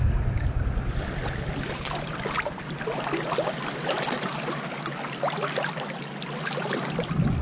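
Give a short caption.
Small waves lapping and trickling over a pebble lake shore.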